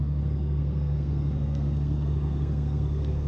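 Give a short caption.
Semi truck's diesel engine and road noise droning steadily inside the cab while cruising at highway speed, with a deep, even hum.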